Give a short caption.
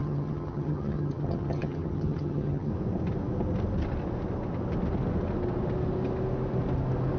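A Ford Focus 1.4 running along the road, heard from inside the cabin: a steady petrol four-cylinder engine note over tyre and road rumble.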